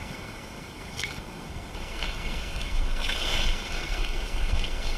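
Shallow seawater splashing and lapping in the shallows at the shoreline, building up from about two seconds in, over a steady low rumble. A single sharp click sounds about a second in.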